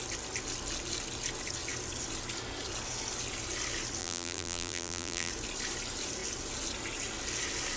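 Water from a pull-down kitchen faucet sprayer running steadily onto boiled chicken breasts in a stainless steel colander in the sink.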